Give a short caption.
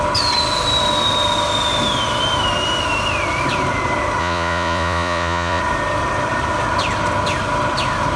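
A 5-layer 1500 mm cast stretch film line running: a steady mechanical hum with several constant tones.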